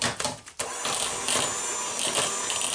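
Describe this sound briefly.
Knocks and clatter as an electric hand mixer is picked up and its beaters set in the bowl.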